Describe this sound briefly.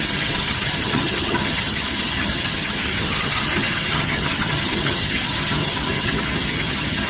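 Steady hiss of running water, starting suddenly and holding even throughout.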